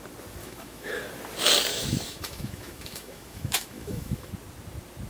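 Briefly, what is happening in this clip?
A woman crying, sniffing several times through her nose in short hissing breaths.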